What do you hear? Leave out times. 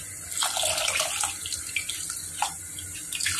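Water poured from a cup into a pot of thick chilli-tamarind curry gravy, in three splashy pours.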